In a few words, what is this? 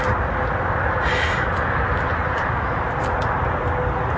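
bird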